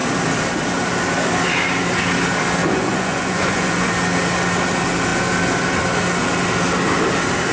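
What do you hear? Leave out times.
A Daewoo Puma 160 GT CNC turning center running under power: a steady machine hum with several steady tones, broken by an occasional click or knock.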